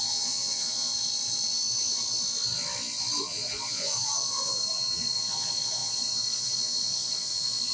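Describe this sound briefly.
Craftsman 113.226680 contractor table saw ripping a poplar hardwood board lengthwise, its motor and blade running with a steady high whine.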